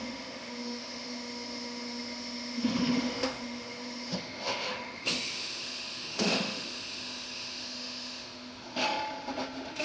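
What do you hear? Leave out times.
Exhaust-pipe roll forming machine running with a steady electric hum while a stainless steel pipe is worked in its forming rollers. Sharp metal knocks and clanks come at irregular intervals.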